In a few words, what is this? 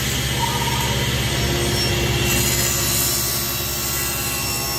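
table saw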